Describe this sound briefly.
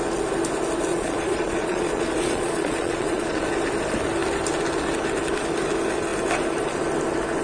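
Pieces of sheep head sizzling steadily in oil and spice paste in a nonstick frying pan while a wooden spoon stirs them, giving a few light knocks against the pan.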